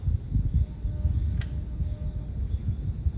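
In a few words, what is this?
insects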